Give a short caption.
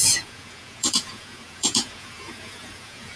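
Three computer mouse clicks, each a quick pair of sharp ticks from the button going down and coming up.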